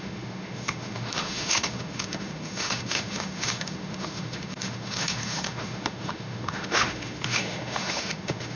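Cardboard box being opened by hand: packing tape tearing and peeling, cardboard flaps and paper rustling, in a string of short crackles and scrapes.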